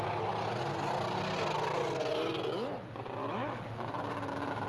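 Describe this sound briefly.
Several racing personal watercraft (aquabikes) running at speed together, their engines revving, with many pitches wavering up and down at once.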